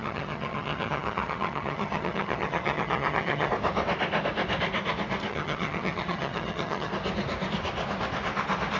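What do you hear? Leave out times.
Steam locomotive working a train, heard from afar and growing louder as it approaches, with the hiss of steam.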